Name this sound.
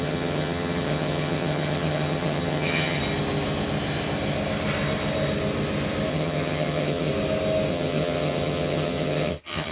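bulldozer engine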